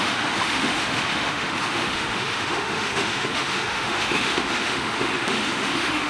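Märklin H0 model freight train of tank wagons rolling along Märklin M-track: a steady rattling clatter of small metal wheels on the rails.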